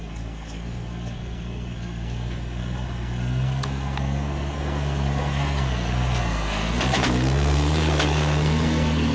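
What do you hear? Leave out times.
Four-wheel-drive engines revving up and down as they crawl in low gear over a rocky, washed-out track, getting louder as the first vehicle comes closer.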